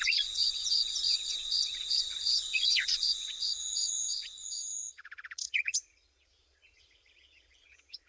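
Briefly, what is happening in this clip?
An insect, cricket-like, singing in two long bouts of rapid, even pulses.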